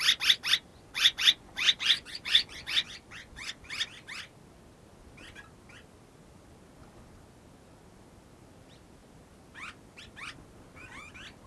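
Red-rumped swallows giving a quick run of short chirping calls, about two a second and loudest at first, then a few fainter chirps near the end.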